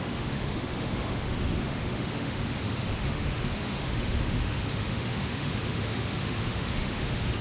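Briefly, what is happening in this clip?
A long row of electric box and pedestal fans running together, giving a steady rushing of air.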